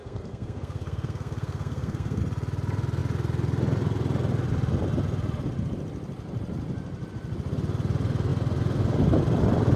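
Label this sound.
motorbike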